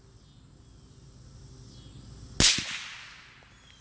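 A single shot from a .223 AR-15 fitted with a home-built suppressor with freeze-plug baffles, heard from about 100 yards away: one sharp crack about two and a half seconds in, dying away over under a second.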